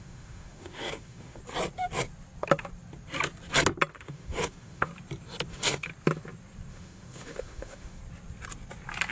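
Irregular dry clicks and scraping, as of wood or dry palm frond being rubbed. There is a dense run of sharp ones from about one second to six and a half seconds in, then only a few.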